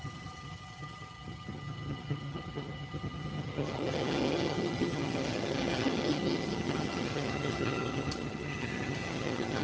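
Level-crossing bells ring with a steady tone while Stadler GTW-E electric trains pass over the crossing. The rumble of wheels on rail rises about three and a half seconds in and stays loud as two trains pass from opposite directions.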